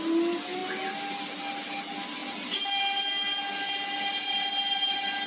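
Spindle motor of a small 6090 CNC router spinning up with a rising whine, then running at speed with a steady high whine. About two and a half seconds in it gets louder and more shrill, with many high tones.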